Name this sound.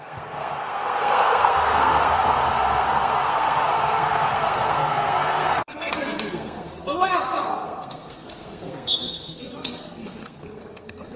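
football kicks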